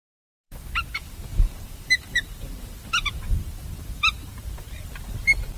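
Black-tailed godwit calling: a series of short call notes, often two in quick succession, repeated every second or so, starting just under a second in, over a low background rumble.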